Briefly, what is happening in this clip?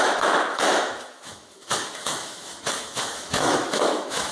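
Bubble wrap popping under jumping, stamping feet on a hardwood floor: rapid, irregular sharp pops in flurries.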